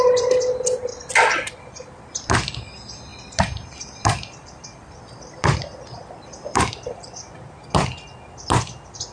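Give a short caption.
A basketball bouncing on a hard outdoor court: about a dozen separate thuds with uneven gaps between them.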